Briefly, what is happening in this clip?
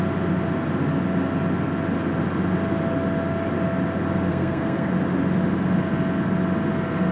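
Ferry boat's engine running steadily under way, heard from on board as a constant hum of several tones.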